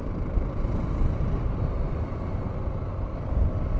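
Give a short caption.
Honda XL600R's 589cc single-cylinder engine running steadily as the bike rides along, mixed with wind rumble on the helmet-mounted microphone.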